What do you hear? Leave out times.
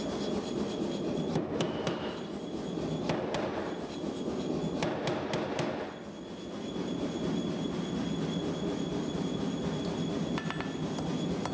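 Ball-peen hammer striking hot steel on an anvil while a knife blank is forged: a few blows early on.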